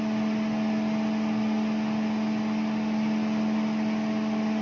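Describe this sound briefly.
A steady hum of a few fixed tones over a faint hiss, unchanging throughout.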